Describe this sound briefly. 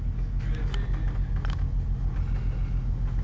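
Ship's engine running steadily with a low, even throbbing drone, heard on board.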